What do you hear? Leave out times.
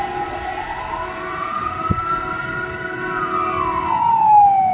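Fire engine siren sounding.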